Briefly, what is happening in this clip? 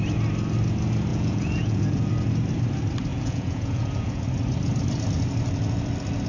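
A lifted mud truck's engine running loudly with a deep, steady drone, with people talking over it.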